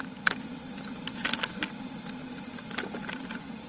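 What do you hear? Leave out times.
Handling noise as a camera is moved and set in place.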